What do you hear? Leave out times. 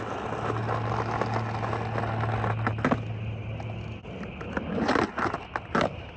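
Skateboard wheels rolling on rough asphalt. Repeated sharp clacks and scrapes come as the board pops onto a concrete curb, slides along it and lands, many times over.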